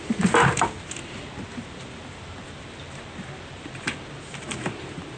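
A kitten's claws and paws scratching and clicking on cardboard and hard plastic, with cloth rustling. A short burst of scraping and rustling comes just before half a second in, then a few sparse light clicks.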